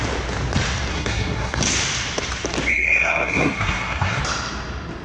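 Inline roller hockey play in an indoor rink: a steady rolling rush of skate wheels on the plastic court floor, punctuated by sharp clacks and thuds of sticks and puck. Past the middle a high-pitched tone is held for over a second, with players' calls around it.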